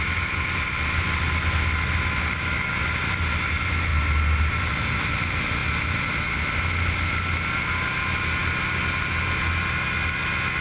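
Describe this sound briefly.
Gyrobee gyroplane in flight: its engine drones steadily, with wind rushing over the microphone. The engine's pitch shifts slightly a couple of times.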